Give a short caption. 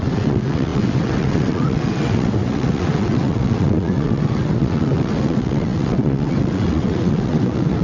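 Ocean surf breaking and washing up the beach, steady and unbroken, with wind buffeting the microphone.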